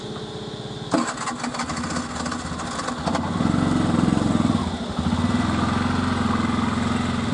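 An engine starts with a sharp clatter about a second in, then runs steadily with a low, even hum.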